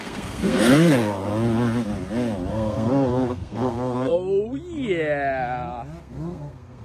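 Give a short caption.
Motocross bike engine revving up and down through the gears on a dirt track.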